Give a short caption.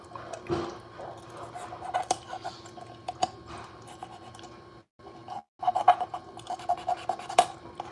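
Knife cutting through raw chicken on a wooden cutting board: soft scattered clicks, squelching and rubbing of blade against flesh and board, over a faint steady hum.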